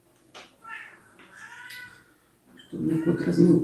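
Domestic cat meowing a few times in short, pitched calls.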